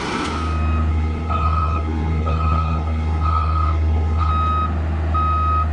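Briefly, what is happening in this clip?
Heavy earthmoving machine's engine working, its pitch rising and falling as it takes and sheds load.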